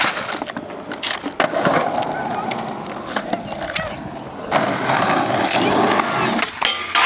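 Skateboard wheels rolling over concrete in two runs, one after the other. Sharp clacks of the board on the ground come a little under two seconds in and a few times near the end.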